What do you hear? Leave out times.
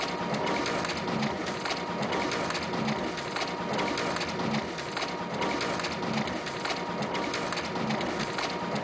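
Office photocopier running, its paper-feed mechanism working in a regular repeating rhythm over a steady whine.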